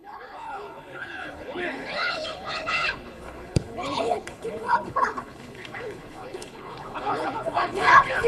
Rue Jean Macé, Bergerac, France - Listening to Bergerac FC v Andrezieux from behind the dugout
Listening to Bergerac FC v Andrezieux in the CFA National 2 from the gravel path behind the dugout. I made this recording with my Tascam DR-40.
18 August 2018